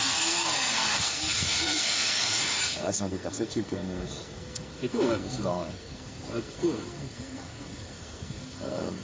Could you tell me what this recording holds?
Soundscapes > Urban
bruit de bricolage
sound of circular saw and urban building
saw, tool